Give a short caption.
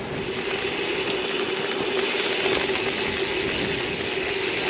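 Riding noise from a gravel bike on the move: wind rushing over the microphone and tyres rolling over a rough surface, with many small clicks and crunches.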